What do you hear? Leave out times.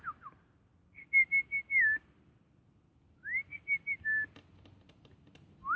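Songbird singing outdoors: short clear whistled phrases and chirps, some ending in high twitters, coming in bursts with pauses between them.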